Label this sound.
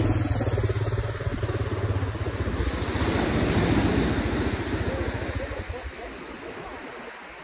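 ocean waves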